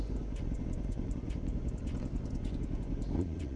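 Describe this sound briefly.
Motorcycle engine running at low revs, its note settling low and steady.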